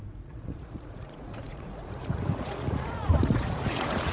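Small waves washing and lapping against a mussel-covered rocky shore, with wind buffeting the microphone. It grows louder in the second half, and a brief faint chirp comes about three seconds in.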